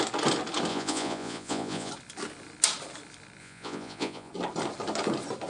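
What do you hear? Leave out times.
Hand screwdriver backing screws out of a 20-gauge steel patch panel held against a car fender: irregular small clicks, rattles and metal scrapes as the tool and screws turn and the panel is handled.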